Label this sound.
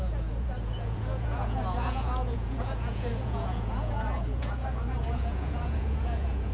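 vehicle engine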